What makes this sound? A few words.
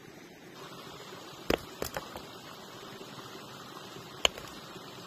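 knock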